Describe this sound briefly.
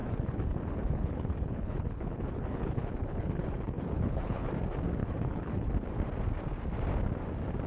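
Wind roaring over the microphone of a camera on a motorcycle travelling at road speed, burying the engine.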